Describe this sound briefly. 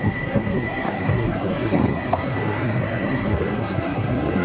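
A passing train's cars rumbling along the track.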